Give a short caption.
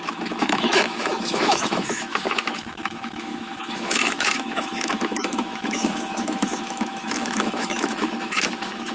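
Scattered small clicks, taps and light rustling of plastic dash trim and wiring being handled, with a few sharper clicks.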